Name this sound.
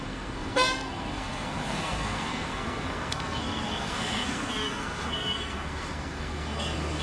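road traffic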